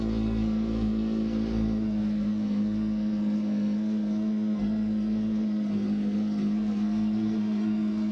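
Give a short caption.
Kawasaki Z1000's 1043 cc inline-four idling steadily through an Akrapovic full exhaust system with a megaphone silencer.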